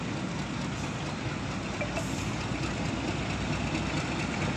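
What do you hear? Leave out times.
Pakistan Railways diesel locomotive running as it approaches and passes close by at slow speed, its engine rumble and the train's running noise growing steadily louder.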